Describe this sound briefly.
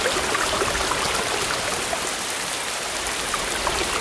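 Small waterfall pouring between boulders into a rock pool: a steady rush and splash of falling water.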